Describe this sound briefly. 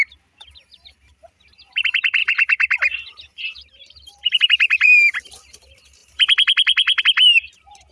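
Francolin calls.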